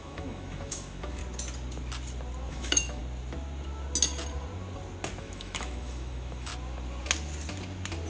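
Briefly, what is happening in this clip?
Knife and spatula clinking and scraping against a foil pie pan as a slice of pie is cut and lifted.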